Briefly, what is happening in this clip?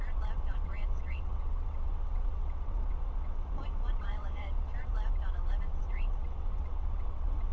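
Detroit DD15 diesel engine of a 2016 Freightliner Cascadia semi truck running at low revs while the truck creeps forward, heard from inside the cab as a steady low drone.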